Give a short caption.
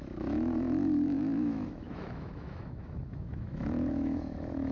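Dirt bike engine under way on a motocross track, the throttle opened and closed repeatedly so the revs rise and fall in several bursts, with wind rushing over the microphone.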